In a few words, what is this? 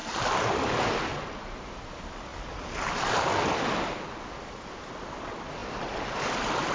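ocean waves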